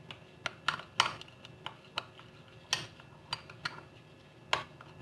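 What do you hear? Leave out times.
Metal teaspoon clinking and scraping against a small ceramic bowl while stirring ground chickpeas into a liquid. The ticks are sharp and irregular.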